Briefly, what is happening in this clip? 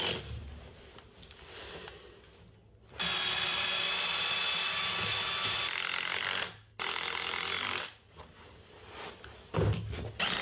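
Birch plywood blocks knocking and clattering as they are handled.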